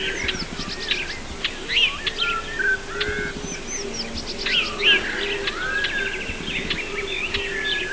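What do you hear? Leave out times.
Several wild birds singing and calling together: many quick chirps and warbled phrases, with a lower call repeating underneath.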